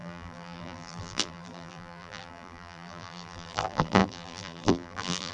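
Sheet of card paper being handled, with a few sharp knocks and taps about three and a half to four and a half seconds in as a wooden cutting board is set down beneath it.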